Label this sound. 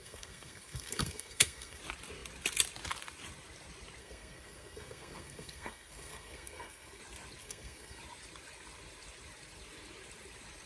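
stream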